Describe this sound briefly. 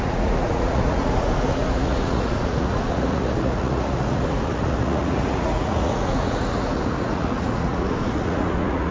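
Steady city road traffic: cars passing on a wet street, their tyres hissing, the noise swelling and easing as vehicles go by.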